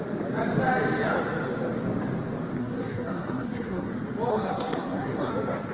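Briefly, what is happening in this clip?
Indistinct voices talking, with no words clear, over a steady background of arena noise.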